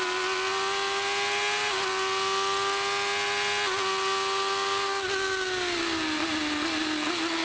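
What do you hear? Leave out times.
A Formula 1000 race car's motorcycle-derived 1000 cc engine at racing revs, heard from onboard.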